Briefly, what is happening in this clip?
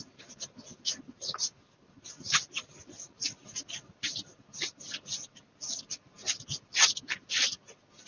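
Stiff Gypsy Queen baseball cards sliding and flicking against one another as a thick stack is thumbed through by hand, a quick, uneven run of papery swishes and ticks.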